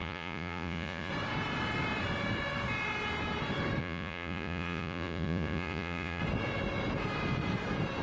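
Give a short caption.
German two-tone emergency sirens (Martinshorn) on ambulances sounding, each stepping back and forth between a high and a low note. Several sirens overlap out of step at different pitches, over road traffic and a running engine.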